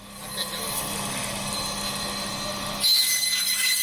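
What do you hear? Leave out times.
Band saw running with a steady hum while its blade cuts through a large fish, flesh and bone rasping against the blade. The cutting comes in two stretches.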